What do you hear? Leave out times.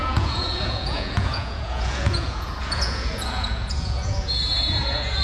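Basketball game sounds in a gym, echoing in the large hall: a ball bouncing on the hardwood court, short high sneaker squeaks and players and spectators talking.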